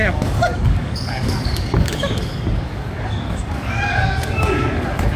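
Blows landing in a fight, dull thuds at uneven intervals with the hardest about one and a half seconds in, under shouted coaching voices.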